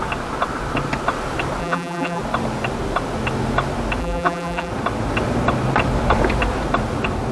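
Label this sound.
turn signal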